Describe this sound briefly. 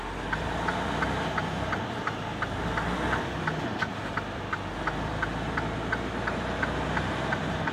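A semi truck's diesel engine heard from inside the cab, pulling the rig slowly forward.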